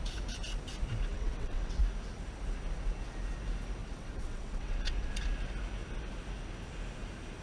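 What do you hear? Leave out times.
Cloth rag rubbing and wiping over the suspension parts inside a car's front wheel arch, over a steady low rumble.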